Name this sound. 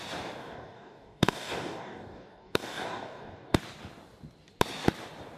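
firework cake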